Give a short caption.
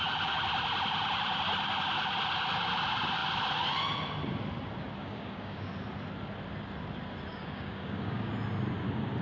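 Ambulance siren on an emergency response.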